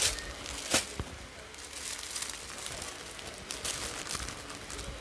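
Crinkling and rustling of a plastic garment packet and cloth being handled, with a few sharp crackles, the loudest about a second in.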